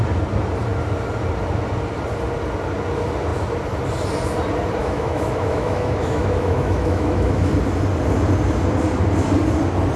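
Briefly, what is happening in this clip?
MTR M-Train passenger car in motion, heard from inside: a steady rumble of wheels on rail and running gear.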